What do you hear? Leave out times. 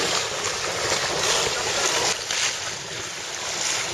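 Waves and water sloshing, with wind on the microphone, while an all-electric runabout passes. Its electric motor is quiet enough that no engine sound is heard, only the waves.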